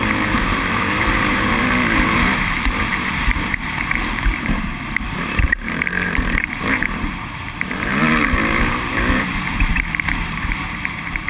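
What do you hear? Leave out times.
Suzuki RM-Z250 motocross bike's 250cc four-stroke single-cylinder engine under way, heard close up from the bike. The revs rise and fall again and again with throttle and gear changes.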